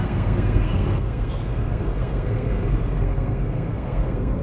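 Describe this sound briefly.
Steady low rumble of motor-vehicle noise.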